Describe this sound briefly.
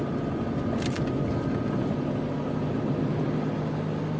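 Mitsubishi Delica D5 clean-diesel engine and road noise heard from inside the cabin while driving.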